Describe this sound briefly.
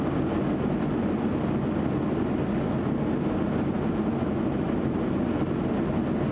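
Steady cabin noise of a Boeing 737 in cruise flight: an even, low rush of engine and airflow noise that does not change.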